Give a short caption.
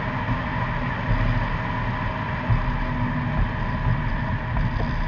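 Subaru WRX driving on a wet, slushy road: a steady engine and tyre rumble.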